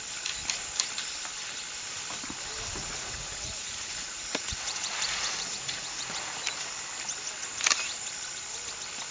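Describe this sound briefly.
Insects trilling steadily at a high pitch.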